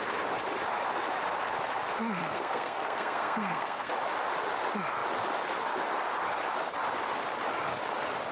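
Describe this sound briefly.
Sled runners hissing and scraping steadily over packed snow during a fast downhill ride.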